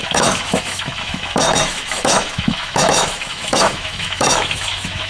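Cleavers chopping eel on thick wooden chopping boards: sharp, irregular chops, roughly one or two a second, from several people working at once.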